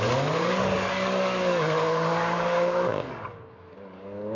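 BMW F82 M4's twin-turbo inline-six through an RPi GTM aftermarket exhaust, accelerating away hard: a loud rising exhaust note that holds, steps down in pitch briefly about two seconds in, then pulls on. A little after three seconds it drops away as the car moves off, then rises again more faintly near the end.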